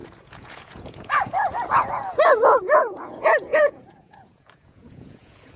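A small dog yipping and whining: a quick run of about eight short high-pitched yips starting about a second in and stopping about four seconds in.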